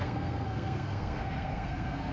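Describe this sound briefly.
Go-kart engine running steadily under throttle, heard from the driver's seat, its pitch wavering a little as the kart drives around the track.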